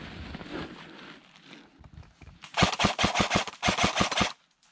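Airsoft gun firing a rapid string of shots, about six a second, in two close runs around the middle.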